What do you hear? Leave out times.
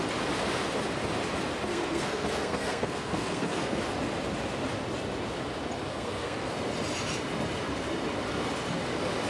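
Freight train of autorack cars rolling past: a steady noise of steel wheels running on the rails, with the rhythmic clatter of the car wheels going over the track.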